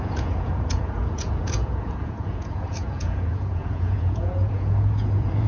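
Metal dental scaler scraping and clicking against a border collie's teeth in a run of short, irregular clicks, mostly in the first half, over a low steady hum.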